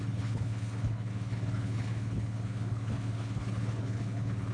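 Boat engine running at a steady speed, a constant low hum, with a few brief knocks.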